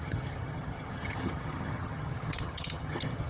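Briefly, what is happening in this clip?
Mostly quiet.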